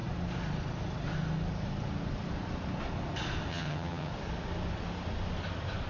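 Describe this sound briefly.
City street traffic: a steady low rumble of passing vehicles that swells a couple of times.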